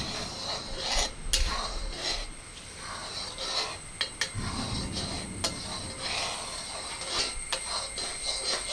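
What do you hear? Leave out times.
A spatula scraping around a cast-iron kadai in repeated irregular strokes as it stirs bubbling jaggery syrup, with a steady hiss from the boiling syrup underneath. The syrup is being boiled down until it thickens for peanut candy.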